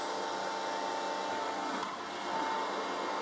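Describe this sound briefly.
Industrial cutting press and its progressive feed system running.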